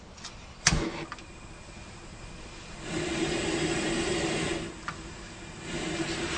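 A few sharp clicks, then a high-pressure gas burner lights about two and a half seconds in and runs with a steady rushing sound and a low hum. It drops back for about a second, then comes up again.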